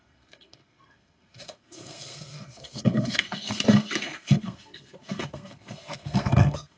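Paper being handled on a work table: rustling and sliding sheets with light knocks and taps. It starts about one and a half seconds in, after a near-silent start.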